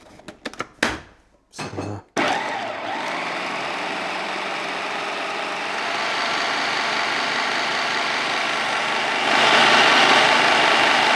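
A few plastic clicks and knocks as the food processor's lid is fitted, then the electric food processor starts about two seconds in and runs steadily, chopping fresh herbs and vegetables. The motor noise grows louder about nine seconds in.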